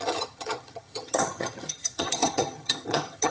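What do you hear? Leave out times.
Steel adjustable wrenches clinking against brass pipe fittings as they are fitted on and turned to tighten an M22 adapter into a quick-connect coupler.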